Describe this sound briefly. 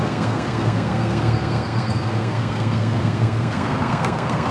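Street traffic: a steady wash of road noise with a vehicle engine's low hum under it.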